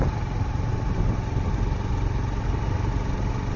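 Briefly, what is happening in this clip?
Motorcycle engine running steadily while riding, with road and wind noise.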